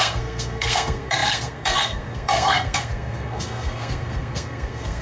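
Metal spoon scraping and stirring in a wok of cooking oil, about five scrapes in the first three seconds, then quieter.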